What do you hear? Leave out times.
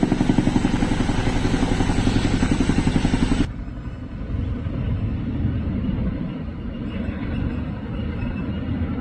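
Tandem-rotor Boeing CH-47 Chinook helicopter hovering low, its rotors beating rapidly in a loud, steady din.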